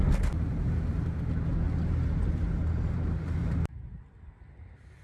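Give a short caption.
Car engine and road noise.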